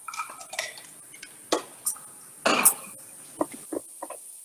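Scattered knocks and clatter of a spatula against a frying pan as sliced onions and garlic are stirred in olive oil, the loudest clatter a little under three seconds in.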